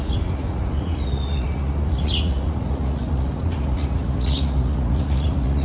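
A bird repeating a quick, steeply falling chirp about every two seconds, with fainter short high whistles in between, over a faint steady low hum of outdoor background noise.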